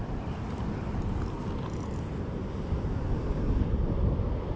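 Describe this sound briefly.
Wind buffeting the microphone over the rush of breaking surf, as a steady noisy wash.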